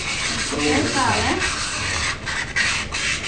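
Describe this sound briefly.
Sandpaper rubbed by hand inside the bore of a Yamaha YBR Factor 125 cylinder liner, a rasping scrape in quick repeated strokes: light sanding to seat the hone marks left by the rebore.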